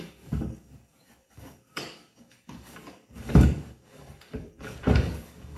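A steel gas-tank hold-down strap being handled and set over a riding mower's plastic gas tank: a series of irregular clunks and knocks as the metal bracket and tank are shifted into position, the heaviest two about three and five seconds in.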